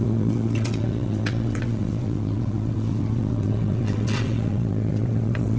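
A loud, steady low machine hum, with a few short light clinks of metal serving tongs on buffet dishes scattered through it.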